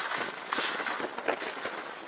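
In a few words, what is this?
skis on ice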